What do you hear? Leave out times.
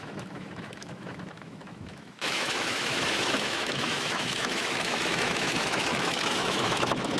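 Thunder rumbling over steady rain.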